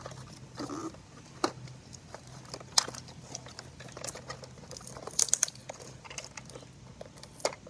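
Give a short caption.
Hands handling a plastic toy recycle truck and its cardboard box backing. Scattered clicks, knocks and small plastic rattles.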